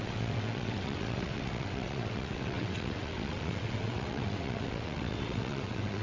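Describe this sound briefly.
Busy station concourse ambience: a steady low hum.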